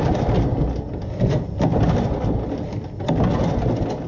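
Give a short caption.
A John Deere walk-behind lawn mower's small engine being pull-started: the recoil starter cord is yanked over and over.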